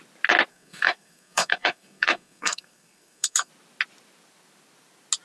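Computer keyboard keystrokes: a quick run of key clicks as a search is typed, then a few scattered clicks.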